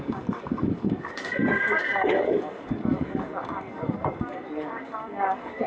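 Indistinct voices of people talking. About one and a half seconds in comes a brief held high-pitched call lasting about a second.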